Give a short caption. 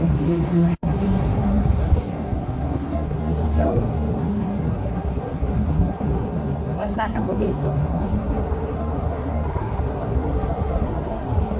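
Steady noise of road traffic, cars and buses, heard from a footbridge above a busy road.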